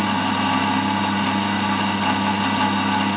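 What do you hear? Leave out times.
Omega 8227 horizontal slow juicer's electric motor running with a steady, even hum, its auger turning as the last carrot pulp is pushed out.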